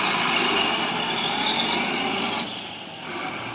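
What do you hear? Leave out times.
Diesel engine of a HOWO tractor truck running as the truck drives off.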